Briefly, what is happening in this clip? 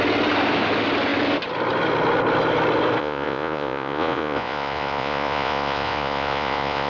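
Heavy rock-drilling and earthmoving machinery running: a steady, loud machine noise with some whining tones.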